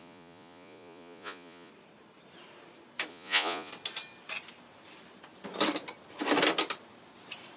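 Metal hand tools clinking and clattering on the engine: a socket ratchet with extension set down on the metal valve cover with a few ringing clinks, then a longer burst of clattering about six seconds in.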